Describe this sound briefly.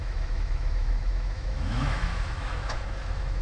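A car engine running.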